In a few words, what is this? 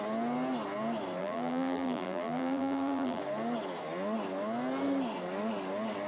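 snowmobile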